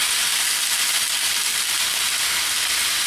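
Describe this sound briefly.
Thin beef steaks sizzling steadily on a hot, sunflower-oiled ridged griddle plate.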